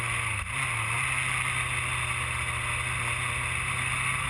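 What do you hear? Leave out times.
2008 Yamaha R1's inline-four engine running at road speed, its pitch sinking and rising slowly with the throttle and jumping sharply a few times. Wind rushes steadily over the microphone throughout.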